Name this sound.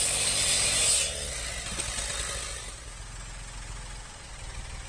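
disc cutter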